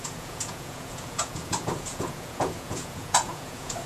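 Dry-erase marker writing on a whiteboard: faint, irregular taps and short scratchy strokes as the letters are drawn.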